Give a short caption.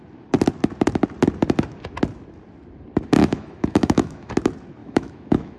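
Aerial fireworks shells bursting in rapid volleys of bangs and crackles.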